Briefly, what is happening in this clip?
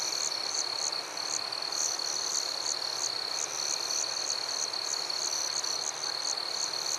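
Night chorus of calling frogs and insects.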